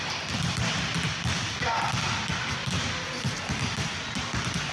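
Basketballs being dribbled on a hardwood gym floor: many sharp, irregularly spaced bounces overlapping one another.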